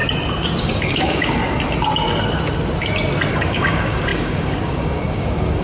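Scattered, irregular high plinks like water drops, the quiet opening of a dance's backing track over a hall's loudspeakers, over a steady low hum.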